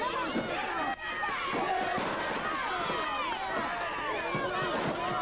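Crowd of wrestling spectators yelling and shouting over one another, many voices at once with no single clear speaker.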